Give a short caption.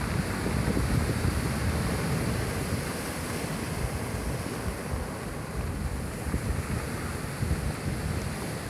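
Rough surf whipped up by an approaching typhoon, waves breaking and washing continuously over a rocky shore, with wind buffeting the microphone as a low rumble.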